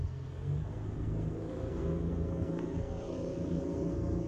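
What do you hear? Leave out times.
Boat engines running under throttle, with rushing water from the wake and wind.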